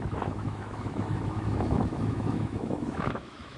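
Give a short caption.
Road and wind noise from riding in a moving vehicle: wind buffeting the microphone over a steady low engine hum.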